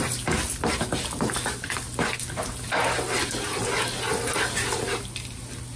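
Cashews frying in ghee in a nonstick kadai, sizzling, while a wooden spatula stirs them with repeated scrapes and knocks against the pan; one sharper knock comes about three seconds in, and the stirring quiets near the end.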